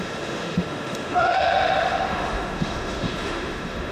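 Fencing-hall background hubbub with a few soft, low thuds. About one and a half seconds in, a single steady tone or call is held for about a second, then fades.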